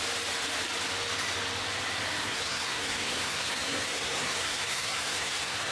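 Many vertical jets of a decorative fountain spraying and splashing back into the basin: a steady rushing hiss of falling water.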